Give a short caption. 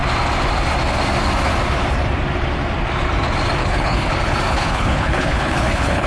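Diesel engines of semi-trucks running.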